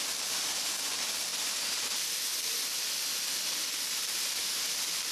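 Skewered chicken kebab pieces sizzling steadily in a hot cast-iron grill pan, a constant hiss of frying.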